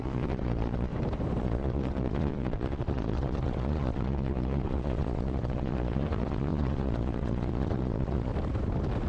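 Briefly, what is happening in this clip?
Jet boat running at speed on a river, its engine and water jet noise under heavy wind buffeting on the microphone, steady throughout.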